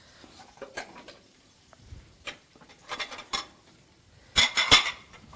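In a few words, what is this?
dishes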